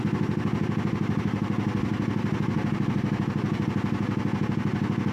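Scooter engine idling steadily on a chassis dyno, a rapid, even putter that holds the same speed throughout with no revving.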